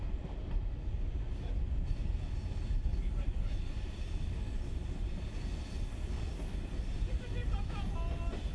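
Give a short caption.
Passenger coach of a diesel-hauled train running, heard from an open window: a steady rumble with wheels clicking over the rail joints.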